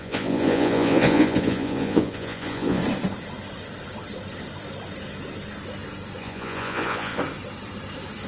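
Water rushing and splashing for about three seconds, then a shorter, quieter splash near the end, over a steady background hiss.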